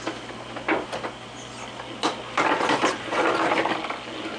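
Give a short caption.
Kaleidoscope being turned and handled, giving irregular clicks and rattles, with a faint steady hum underneath.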